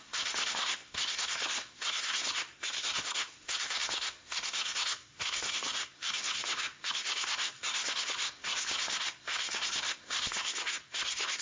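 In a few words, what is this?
hand sanding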